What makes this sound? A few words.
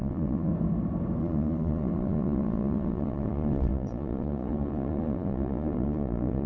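vehicle engine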